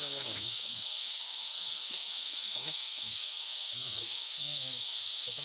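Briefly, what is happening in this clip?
Steady, high-pitched drone of an insect chorus, unbroken throughout, with a few brief low murmurs of men's voices underneath.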